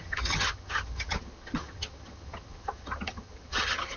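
Irregular light clicks and taps, with a couple of short scratchy rustles, as a collapsible measuring cup is pressed and worked down through a slice of bread onto a plate to cut out a round.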